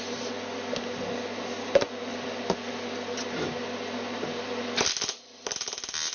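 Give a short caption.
AC TIG welding arc buzzing steadily with a crackling hiss while silicon bronze filler wire is fed into a crack repair on a cast-iron casting.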